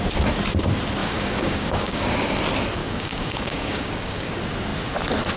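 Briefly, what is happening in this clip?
Scattered soft knocks, scrapes and rustles of a kitten batting and grabbing at a toy.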